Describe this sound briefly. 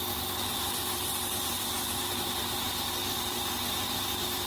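Belt grinder running steadily on its small-wheel attachment while a Mokuti (layered titanium) pocket clip is ground against the belt, a constant motor hum with a steady high whine.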